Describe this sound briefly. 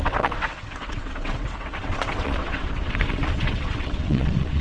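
Mountain bike rolling fast over a rough dirt trail: wind rumbling on the action camera's microphone, with tyres crunching and the bike rattling and clicking over bumps.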